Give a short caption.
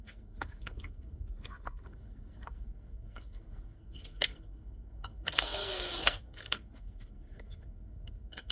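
Scattered light clicks and taps of small plastic and metal parts being handled on a workbench.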